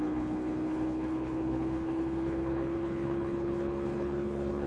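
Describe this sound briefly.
Suzuki SV650S 645 cc V-twin engine under way.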